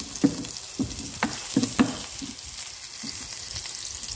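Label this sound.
frying onions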